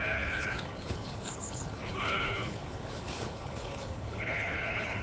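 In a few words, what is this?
lamb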